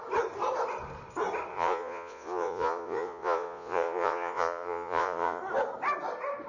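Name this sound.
dog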